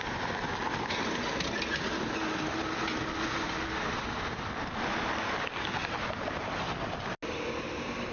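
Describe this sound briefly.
Garbage truck's diesel engine running as it drives past on a city street, within steady road traffic noise.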